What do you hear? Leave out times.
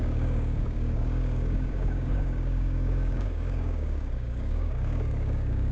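Motorcycle engine running steadily at low revs, with no rise or fall in level.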